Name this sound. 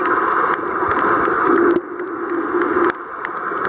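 underwater noise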